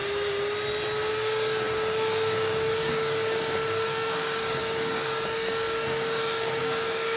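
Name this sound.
hand mixer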